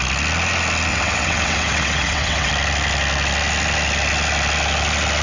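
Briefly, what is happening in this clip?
Straight-piped Ford tractor's diesel engine running under load, a loud, steady exhaust note. It has a few brief dropouts.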